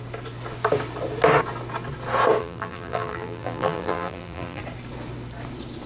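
Wooden dowels and particleboard panels knocking and clicking as dowels are pushed into the holes in the panel edges: about four short knocks with small ticks between, the loudest about one and a half seconds in.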